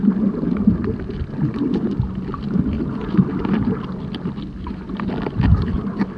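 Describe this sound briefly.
Muffled underwater noise picked up by a camera below the surface.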